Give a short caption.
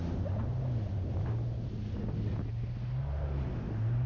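Supercharged 1800cc Yamaha jet ski engine running at speed.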